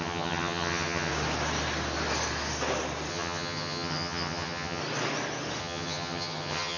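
Electric radio-controlled short-course trucks running on a dirt track: high-pitched motor whine that rises and falls as they speed up and slow down, over a steady rush of tyre and track noise and a low hum.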